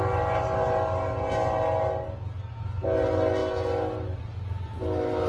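Diesel freight locomotive's multi-chime air horn blowing: a long blast, a shorter one, and a third starting about five seconds in. Under it runs the steady low rumble of the passing train.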